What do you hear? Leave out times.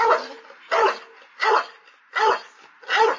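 Dog barking repeatedly behind a kennel gate.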